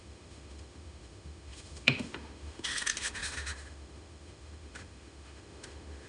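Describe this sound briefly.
Thin paper whisker strips and a paper cone puppet being handled and pressed together: soft paper rustles and light taps.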